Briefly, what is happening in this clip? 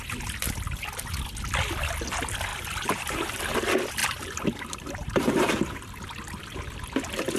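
Wet fish being scooped and dropped by hand in a wooden boat's water-filled hold, with water trickling and splashing and irregular wet slaps and knocks.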